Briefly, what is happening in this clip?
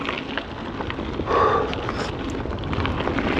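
Mountain bike being ridden fast over a dirt and gravel singletrack: the tyres crackle and rattle over the ground, mixed with wind on the microphone.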